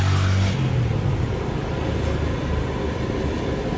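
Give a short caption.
Steady roar and hiss of a street-food wok stall: the burner under the wok and noodles frying in oil, over road noise.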